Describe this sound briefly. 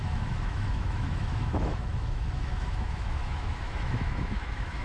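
Wind buffeting the microphone while moving fast downhill, over a steady low rumble.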